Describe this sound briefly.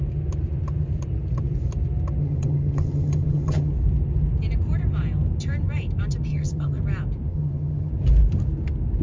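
Car cabin sound while driving.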